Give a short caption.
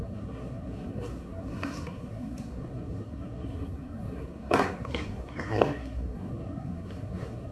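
A microfiber towel rubs over and into the slot of a wooden wood block, with soft handling clicks.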